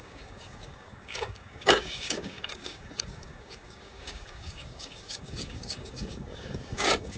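A few light clicks and taps of the front strut's top-mount bolts being threaded in by hand, the sharpest about one and a half seconds in and two more close together near the end, over a faint low rumble.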